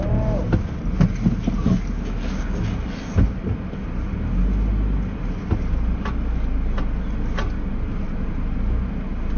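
A car on the move: a steady low rumble of engine and road, with a few sharp knocks and rattles scattered through it.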